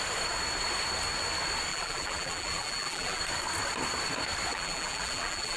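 A few light clicks and knocks of dry bamboo slats and poles being pressed and shifted, a small cluster of them about three and a half seconds in, over a faint steady hiss.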